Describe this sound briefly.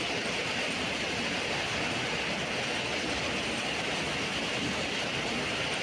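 Steady running noise of a passenger train, heard from inside the carriage as it crosses a river bridge. It is an even, unbroken rush that holds at one level throughout.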